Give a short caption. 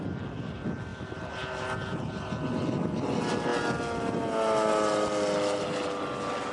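Engine and propeller of a large radio-controlled Strega Mustang Reno racer model flying past.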